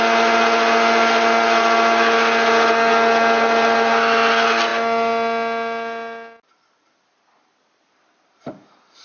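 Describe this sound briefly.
Mortising attachment of a combination planer/jointer running as it cuts a mortise in a pine beam: a steady motor hum with a rough cutting noise that swells and eases as the bit works the wood.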